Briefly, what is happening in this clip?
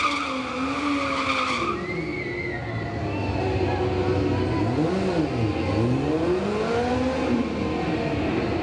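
Yamaha sport bike engine revving up and down over and over during a stunt run.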